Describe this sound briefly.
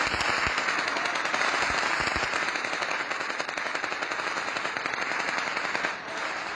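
Sustained automatic gunfire, many shots fired in rapid strings from several weapons at once.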